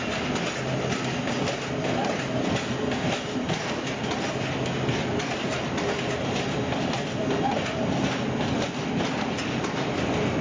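Passenger train coaches passing close by at speed: a steady rolling rumble, with the wheels clicking over rail joints all the way through.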